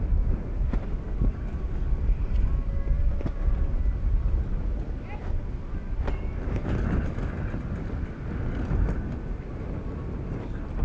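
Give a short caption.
Hoofbeats of a horse cantering and turning on the soft sand of a campdraft camp yard as it works a cow, as scattered knocks over a steady low rumble.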